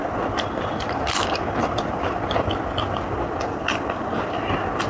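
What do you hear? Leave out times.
Papad (crisp fried lentil wafer) being snapped and crunched while eating.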